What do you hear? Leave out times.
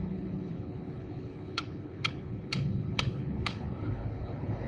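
Hammer striking a steel chisel to break up compacted crushed-stone base through the base plate of a sand-cone density test, digging the test hole.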